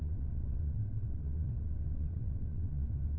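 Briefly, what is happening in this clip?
Claas Lexion combine harvester running steadily while harvesting: a deep engine drone with a steady high whine over it.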